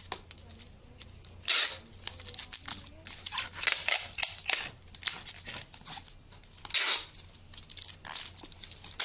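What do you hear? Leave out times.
Cardboard box wrapped in plastic stretch film being handled and turned over, the film crinkling and the cardboard rustling in irregular bursts.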